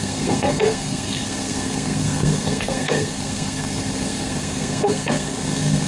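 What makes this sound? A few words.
bracelet loom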